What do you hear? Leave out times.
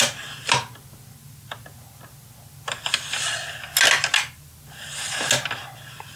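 Sawyer's Pana-Vue Automatic slide viewer's push bar being worked.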